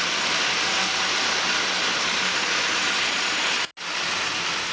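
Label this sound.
sawmill machinery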